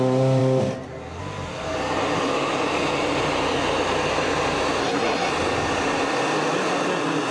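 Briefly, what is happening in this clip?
Sauber C30's Ferrari 2.4-litre V8 Formula 1 engine running at low revs as the car comes down the pit lane.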